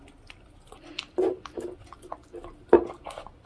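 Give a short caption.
A poodle eating dry kibble from a bowl.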